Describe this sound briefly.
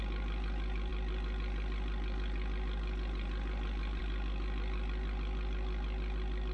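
Supercharged 6.2-litre HEMI V8 of a Dodge Charger Hellcat idling steadily through a freshly installed Corsa Extreme catback exhaust, a deep even rumble, while the new exhaust is checked for leaks.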